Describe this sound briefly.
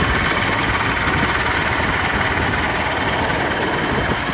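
Chevrolet 454 big-block V8 idling steadily.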